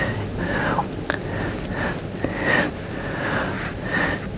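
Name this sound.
breathing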